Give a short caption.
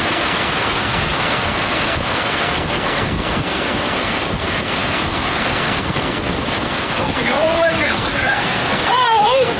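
Ocean surf breaking and washing into the shallows: a steady rush of water.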